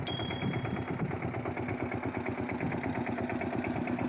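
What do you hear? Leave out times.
Kamco power tiller's single-cylinder diesel engine catching after hand-cranking.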